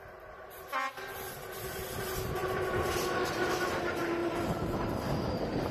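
Electric locomotive approaching on the main line. It sounds one short horn blast about a second in, then the noise of the train grows louder as it nears, with a steady hum.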